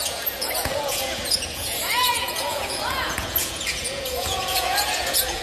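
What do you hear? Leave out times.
Basketballs bouncing repeatedly on a hardwood court, with sharp impacts throughout. The thuds echo in a large arena, and players' voices call out in the background.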